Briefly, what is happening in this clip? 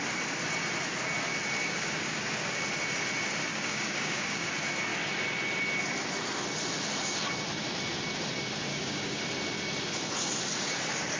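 A high-speed 630 mm 1+6 skip stranding machine running.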